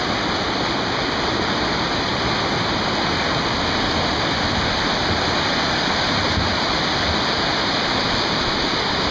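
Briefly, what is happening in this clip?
River rapids: water rushing over rocks in a steady, unbroken rush.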